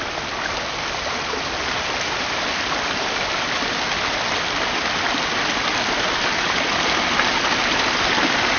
Washington Park, South Doctor Martin Luther King Junior Drive, Chicago, IL, USA - fountain